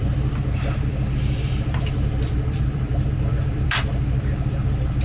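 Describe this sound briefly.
A steady low mechanical hum runs underneath.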